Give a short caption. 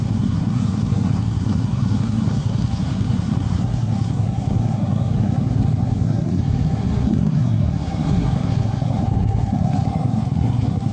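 2012 Harley-Davidson Electra Glide Classic's air-cooled V-twin idling through a baffled Screaming Eagle exhaust, not very loud.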